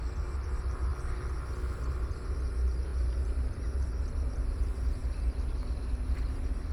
五結鄉鎮安村, Yilan County - Standing on the shore mention
Traffic Sound, Standing on the shore mention
Sony PCM D50+ Soundman OKM II